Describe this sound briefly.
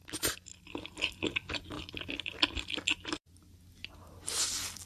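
Close-miked eating: crunching bites and chewing of sauce-coated fried chicken, many sharp crunches one after another.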